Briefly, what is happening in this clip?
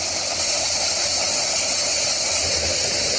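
Steady rush of a river flowing over stones, a constant hiss that does not change.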